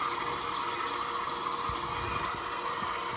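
KitchenAid Commercial stand mixer running steadily at low speed, its dough hook turning through flour and liquid as a bread dough begins to come together. The motor gives an even, unbroken whine.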